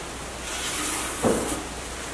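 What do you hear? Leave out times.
Thin sheet steel and a steel ruler handled on a wooden workbench while a cut line is marked out: scattered light metallic clinks and rattles.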